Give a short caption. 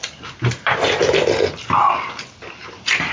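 Close-up eating sounds: chewing and slurping of soup, with chopsticks and spoons clicking against the bowls.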